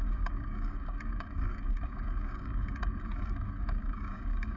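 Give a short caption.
Steady wind rumble and road vibration picked up by a bicycle-mounted camera while riding along a road.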